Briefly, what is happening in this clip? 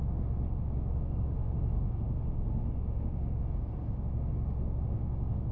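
Semi truck's diesel engine and road noise heard from inside the cab while driving, a steady low drone whose pitch shifts a few times.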